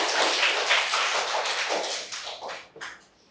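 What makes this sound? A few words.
applause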